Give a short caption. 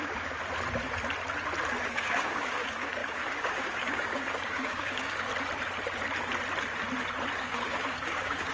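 Shallow stream rippling steadily over stones.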